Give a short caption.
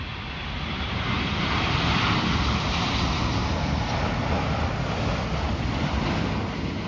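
Airbus A380's four Engine Alliance GP7200 turbofans on final approach, gear down.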